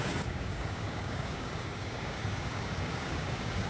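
Steady rushing of sea surf mixed with wind buffeting the microphone.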